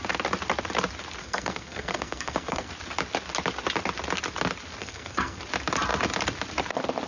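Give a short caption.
Wood fire crackling as it catches in a grill, with scattered sharp pops.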